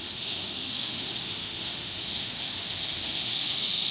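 Freight train of bogie hopper wagons rolling past on the rails: a steady rushing noise with a high hiss over it, growing louder toward the end.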